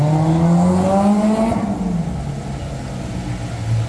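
A road vehicle's engine accelerating: its pitch climbs steadily for about two seconds, drops as it shifts up, then settles into a lower steady drone.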